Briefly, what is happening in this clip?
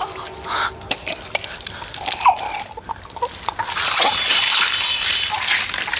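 Sounds of a close fight: scattered sharp knocks, crunches and scuffling.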